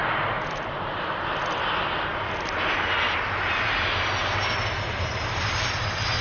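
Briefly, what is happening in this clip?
Jet engines of a four-engined Avro RJ100 landing and rolling along the runway: a steady rumble with a high whine that slowly falls in pitch.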